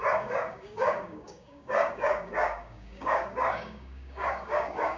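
A dog barking repeatedly, short barks in twos and threes, about two a second.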